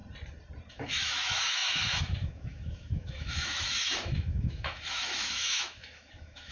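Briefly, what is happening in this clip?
Victorinox knife blade slicing through a sheet of paper held in the air, a test of its sharpness.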